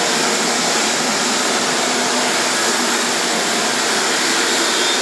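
Electric rotary floor buffer running steadily, its pad abrading a hardwood floor, a constant motor and pad noise.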